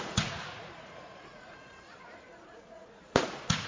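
Aerial firework shells bursting: two loud bangs in quick succession just after the start, and two more about three seconds later, each trailing off in a rolling echo.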